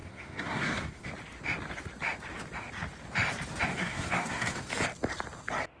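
A dog panting in quick, irregular breaths, about two or three a second, as it bounds through deep snow.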